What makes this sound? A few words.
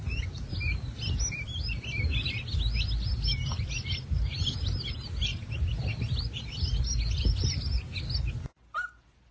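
birds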